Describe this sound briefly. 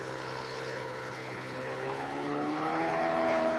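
OS FS-120 Surpass III four-stroke glow engine, fitted with new bearings, driving the propeller of a Seagull Yak 54 RC plane in flight.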